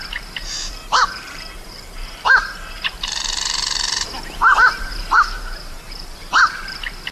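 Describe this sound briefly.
Black-crowned night heron calling.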